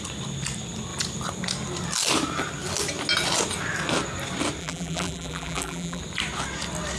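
Close-up chewing of a mouthful of chicken noodles, with a few sharp clicks of a metal spoon and chopsticks against the dishes, the loudest a little under 2 seconds in.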